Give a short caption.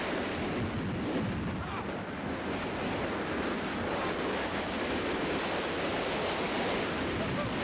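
Skier's descent: wind rushing over the microphone and skis scraping over packed snow, a steady loud rushing noise.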